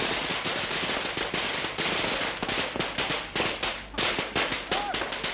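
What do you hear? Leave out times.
A string of Chinese firecrackers going off in a long, fast, dense crackle of bangs.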